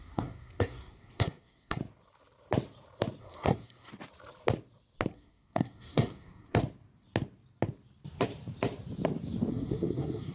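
A mallet striking concrete pavers, sharp knocks about two a second, tapping the pavers so the polymeric sand settles into the joints. Near the end a push broom sweeps across the pavers.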